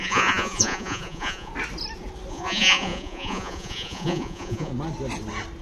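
Rhesus macaques giving short, high-pitched screeching cries as they squabble: one burst near the start and another about two and a half seconds in.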